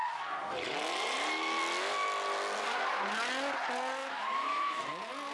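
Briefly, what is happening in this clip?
Car engines revved hard, their pitch swinging up and down over and over, with tire squeal from cars drifting.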